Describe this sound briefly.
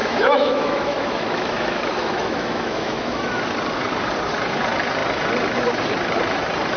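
A loud two-note signal over a steady murmur of crowd chatter, a shipyard signal in the ship-launch sequence.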